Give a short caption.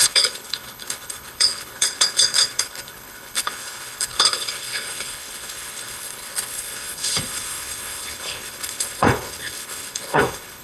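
Zucchini slices in batter frying gently in oil in a pan, a quiet steady sizzle.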